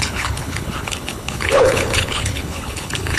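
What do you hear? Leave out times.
A fluffy kitten close to the microphone as it comes for a treat held in a person's fingers and eats it, with scattered small clicks and taps.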